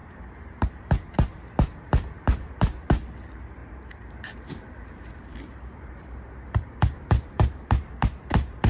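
Claw hammer driving roofing nails by hand through a 3-tab asphalt shingle. There are two runs of about eight quick strikes each, roughly three a second; the second run starts about six and a half seconds in. The repair is being hand-nailed rather than done with a nail gun, so the old shingles need not be lifted as far.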